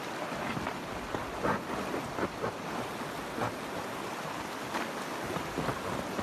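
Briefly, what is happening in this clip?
Shallow river rapids: water rushing steadily over and around boulders, with a few short sharp clicks scattered through.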